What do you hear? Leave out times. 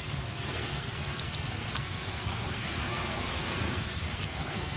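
Heavy rain falling steadily on water and rock: a continuous, even hiss with a deep rumble underneath.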